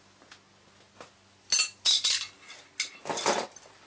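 Metal hand tools clinking and clattering together as a wrench is picked out of a pile: a few faint ticks, then a burst of sharp clanks in the middle, and a longer rattle near the end.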